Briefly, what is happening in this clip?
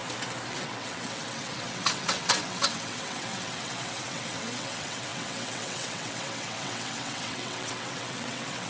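Shrimp and scallops sizzling in oil in a carbon-steel wok, a steady hiss with a low hum beneath. Occasional sharp clicks and knocks come as the seafood is stirred and mussels go into the pan.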